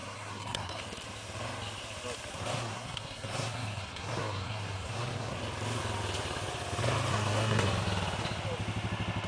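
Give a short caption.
ATV (quad bike) engine running as the quad comes down the trail, growing steadily louder as it approaches.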